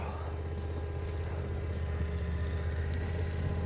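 A motor vehicle's engine running steadily at low speed, a constant low hum with a faint steady whine above it.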